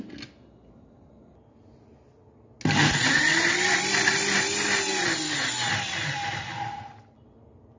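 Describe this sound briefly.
Sujata mixer grinder grinding tomatoes, red chillies and garlic into chutney paste.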